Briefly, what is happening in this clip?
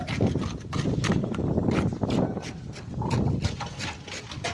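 Many quick, irregular knocks and taps of construction work on a site where concrete is being placed into wooden formwork.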